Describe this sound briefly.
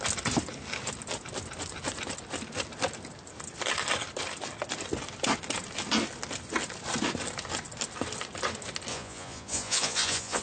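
Root hook raking and scratching through the dry potting soil of a bonsai root ball, an irregular crackling rustle with scattered short scrapes and clicks as the soil crumbles away.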